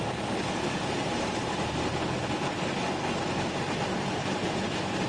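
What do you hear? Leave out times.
Cessna 172's piston engine and propeller running steadily on final approach to landing, a dense continuous drone heard inside the cabin.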